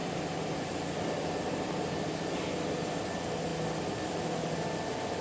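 Steady mechanical hum and hiss of running workshop machinery, with a low drone and a faint higher tone held level.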